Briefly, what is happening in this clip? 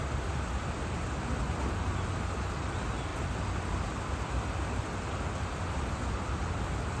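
Steady rain falling with an even hiss, mixed with a continuous insect chorus and a low rumble underneath.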